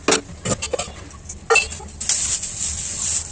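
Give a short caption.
Irregular clinks, taps and scrapes of metal kitchen utensils against a pan and a steel plate, over a faint steady hiss.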